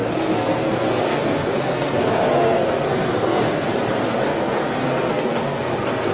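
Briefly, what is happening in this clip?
A field of dirt-track Sportsman late-model race cars running at speed, their V8 engines revving up and easing off through the turns so the note keeps rising and falling.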